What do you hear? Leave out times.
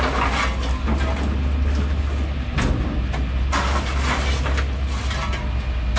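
Dry copra in broken coconut shells clattering and scraping as a long-handled rake is pushed through the heap, in irregular strokes, over a steady low hum.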